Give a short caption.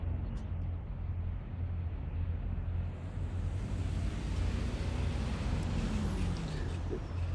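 Road traffic with a box truck approaching and driving past.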